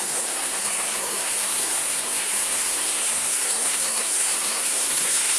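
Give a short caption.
Lake water pouring and splashing over the edge of a shallow submerged rock crossing.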